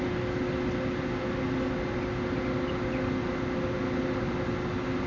Beside the railway, Train ready to go, Sony Hi-MD MZ-RH1, Rode NT4
25 February, 08:29